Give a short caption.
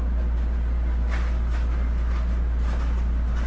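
A steady low hum runs throughout, with scattered light clicks and rustling over it.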